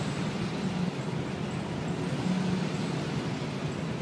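Engines of a queue of classic air-cooled Volkswagens idling and creeping forward under a low covered roof: a steady low engine hum over a haze of traffic noise, swelling slightly twice.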